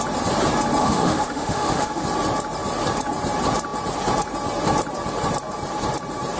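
Vega Altair folder gluer running at production speed, a steady mechanical rumble of belts, rollers and rails with a few steady whining tones. A light clack repeats a bit under twice a second as cardboard box blanks pass through.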